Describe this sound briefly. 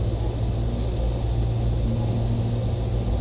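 A steady low machine hum with an even rushing hiss, like a fan or small motor running.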